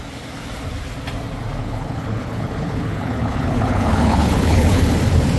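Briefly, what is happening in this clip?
A vehicle passing close by.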